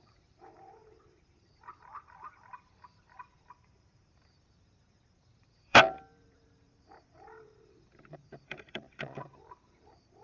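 A single sharp shot from a PCP air rifle about five and a half seconds in, fired at a green pigeon in a treetop. Short animal calls repeat before and after it.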